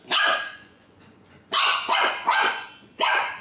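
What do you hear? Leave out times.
Small long-haired dog barking in rapid runs of short, sharp barks, with brief pauses between the runs.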